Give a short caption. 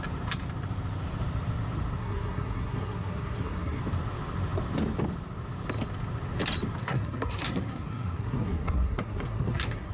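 Truck engine idling steadily, with repeated metallic clinks, clanks and jangles of tow chains, hooks and trailer door lock bars being handled.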